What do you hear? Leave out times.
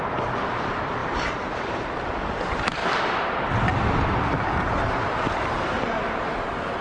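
Ice hockey play on the rink: a steady scraping hiss of skates on ice, with a few sharp clacks.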